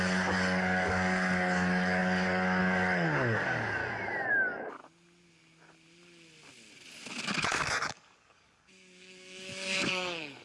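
Propeller-driven radio-controlled boogie-board craft running at a steady high speed, its motor and propeller making a loud even drone that falls in pitch and cuts off about four seconds in. After that the motor is heard much fainter, revving up and down, with two short louder swells.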